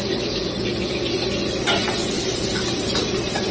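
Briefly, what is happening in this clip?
Steady restaurant-kitchen din: a constant hum and rush from the kitchen's fans and stoves, with a few light clicks and taps of utensils and takeout containers.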